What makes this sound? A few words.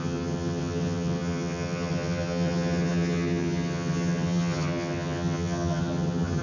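engine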